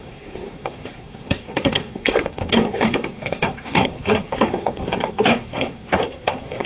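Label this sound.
hand tools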